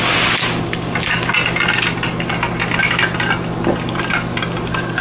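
A Starbucks reusable plastic cold cup handled and sipped from through its straw: a faint hiss at first, then a scattered run of small plastic clicks and taps. A faint steady low hum runs underneath.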